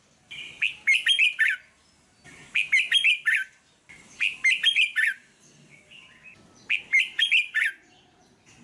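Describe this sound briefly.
Red-whiskered bulbul singing.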